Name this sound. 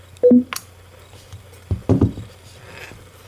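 Bluetooth speaker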